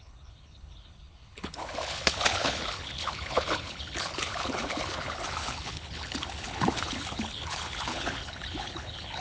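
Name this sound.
fish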